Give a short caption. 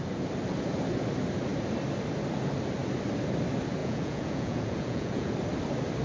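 Lidder river's fast white-water rapids rushing over rocks: a steady, dense rush of water with no let-up.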